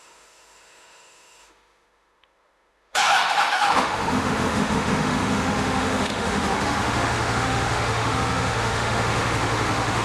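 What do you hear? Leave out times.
Harley-Davidson Street Glide Special's V-twin with an aftermarket intake and Vance & Hines exhaust started up: a click and a faint whir.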